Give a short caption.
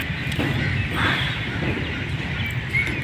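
Floor squeegee being pushed over a wet marble floor: a few sudden swishing strokes.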